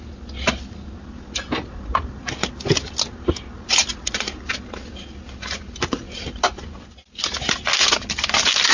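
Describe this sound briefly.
Chef's knife chopping on a wooden cutting board.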